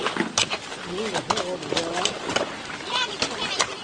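People's voices talking and calling out, with many short sharp splashes and slaps of wet mud or water in between.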